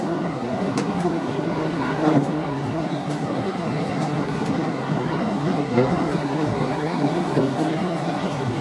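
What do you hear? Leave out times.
Electric train running along the line, heard from inside the driver's cab: a steady rumble of wheels and running gear, with occasional sharp clicks.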